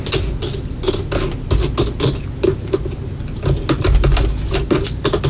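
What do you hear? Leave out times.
Pieces of a 300-piece 3D jigsaw puzzle being handled and pressed into place on a tabletop.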